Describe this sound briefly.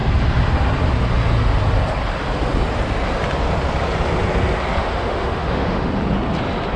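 Steady wind rush over the microphone of a camera on a moving bicycle, mixed with road traffic noise.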